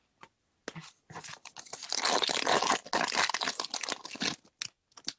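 A 2020-21 Panini Select basketball card pack's wrapper being torn open by hand: a dense crinkling tear lasting about three seconds, with light clicks and taps of handling before and after.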